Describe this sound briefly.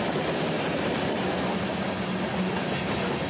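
Freight train of CSX covered hopper cars rolling past, a loud steady rumble of steel wheels on rail.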